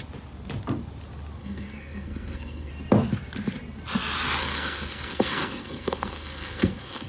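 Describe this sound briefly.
Slime squished and pressed by hand in a plastic tub, giving crinkly, crackling squelches with many sharp little pops.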